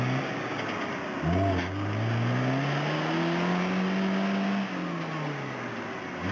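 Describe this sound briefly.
A small 4x4's engine revved hard while stuck with its front wheels in a muddy rut.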